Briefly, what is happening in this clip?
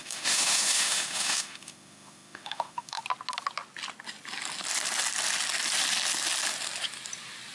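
Diet Coke fizzing and crackling as Mentos-triggered foam pours out of the bottle and down its sides.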